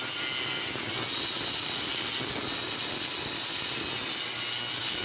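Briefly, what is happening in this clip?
Angle grinder with a cutting disc cutting into the steel shell of a hermetic refrigerator compressor, a steady grinding noise.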